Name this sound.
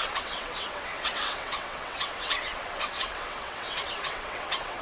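bird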